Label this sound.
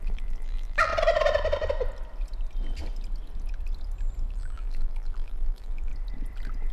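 turkey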